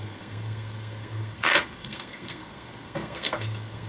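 Drawing tools being handled while switching from one pencil to another: one short, loud rustle about halfway through, followed by a few light clicks of pencils being set down and picked up.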